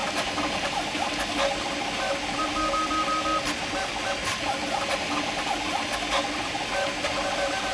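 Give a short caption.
Prusa MK4 3D printer printing fast on input-shaping firmware: its stepper motors whir in several shifting tones as the print head moves, over a steady fan hiss, with occasional sharp ticks.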